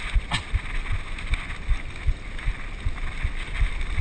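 Mountain bike riding over a bumpy dirt singletrack: irregular low thumps and knocks as the bike jolts over rough ground, with a sharp click about half a second in, under a steady rushing of wind and tyre noise on the microphone.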